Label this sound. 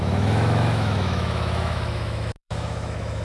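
motorcycle engine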